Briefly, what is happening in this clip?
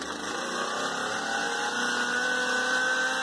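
Craftsman 42cc two-stroke chainsaw engine running steadily, now that its broken fuel line has been replaced.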